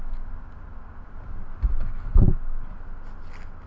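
Handling of a wooden card box: quiet scraping and shuffling with one dull knock of wood a little past halfway.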